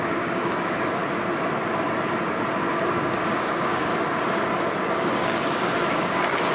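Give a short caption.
Steady mechanical hum holding several steady tones.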